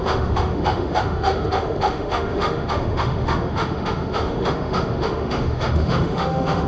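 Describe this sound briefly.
Large-scale model steam train running along its track, with a fast, even clicking and a low rumble.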